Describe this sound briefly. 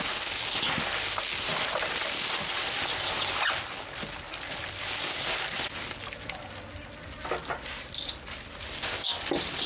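Gloved hands tossing and squeezing a wet banana-blossom salad in a stainless steel bowl.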